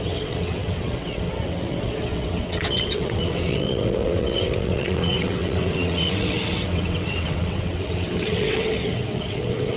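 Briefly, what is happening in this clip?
Outdoor ambience.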